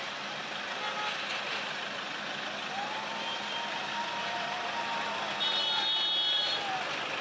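Busy road traffic running steadily. A long, steady tone comes in about two and a half seconds in and falls away, and a car horn honks twice near the end.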